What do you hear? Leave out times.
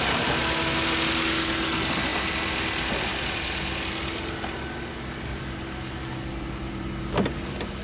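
2007 Dodge Caliber's four-cylinder engine.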